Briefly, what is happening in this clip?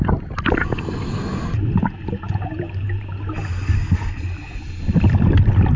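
Scuba diver breathing through a regulator underwater: each inhale is a short hiss and each exhale a long rush of bubbles, about three slow breaths.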